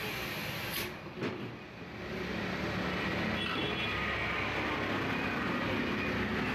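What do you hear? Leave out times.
Compressed air rushing steadily from an air hose into a motorbike fuel tank to push out a dent. It is broken by two clicks and a brief drop early on.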